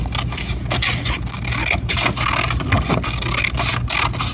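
Scissors cutting through a paper strip, a quick, uneven run of short crisp snips with paper rustling.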